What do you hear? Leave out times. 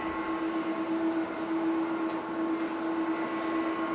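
Jet engines of a taxiing Boeing 777-200ER at low power: a steady drone with a constant whining tone that holds one pitch, over a broad rushing noise.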